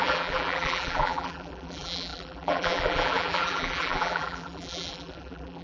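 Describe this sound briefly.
Dry cat kibble scooped with a small plastic cup and poured into a styrene pipe coupling onto a closed acrylic disc.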